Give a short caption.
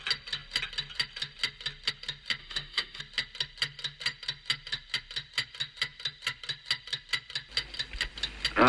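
A clock ticking steadily.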